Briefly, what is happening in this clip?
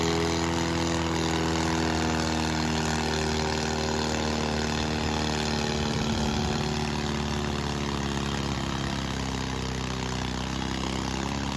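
Farmall M tractor's four-cylinder engine running hard under load as it drags a weight-transfer pulling sled. It is loud and steady, its pitch wavering and sagging slowly in the later part of the pull as the load builds.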